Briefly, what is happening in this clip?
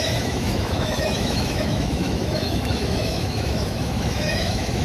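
Intermodal freight train cars (trailers on flatcars and double-stack container cars) rolling steadily past, steel wheels running on the rails with a continuous rumble and intermittent high-pitched wheel squeal.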